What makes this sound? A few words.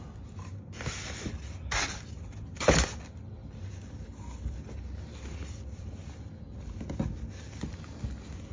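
packaging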